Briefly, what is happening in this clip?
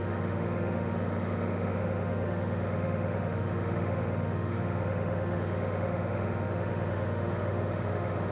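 Cozy MKIV's pusher aircraft engine and propeller running at a steady drone during the climb-out just after takeoff, heard from inside the cockpit.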